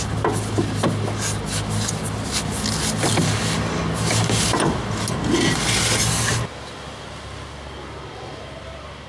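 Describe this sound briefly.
Steady running noise with scattered clicks and knocks as old coolant drains from the radiator through a garden hose.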